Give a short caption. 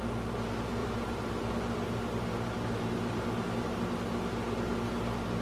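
Steady electric motor hum with a low, even drone of several tones under a constant hiss; it does not change.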